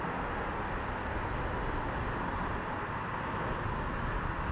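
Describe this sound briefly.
Boeing 777-200ER's twin turbofan engines running at low taxi thrust, a steady rumble with a steady whine over it as the airliner rolls along the taxiway.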